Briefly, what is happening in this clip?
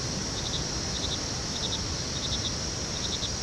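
Crickets chirping.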